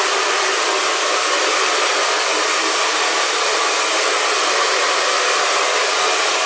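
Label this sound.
hair dryer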